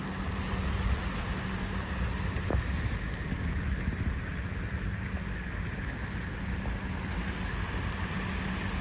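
Steady splashing of a park fountain's spray falling onto the lake, over a steady low hum, with one sharp click about two and a half seconds in.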